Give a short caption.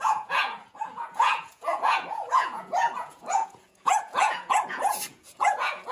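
Several small dogs barking rapidly and repeatedly, the barks crowding over one another.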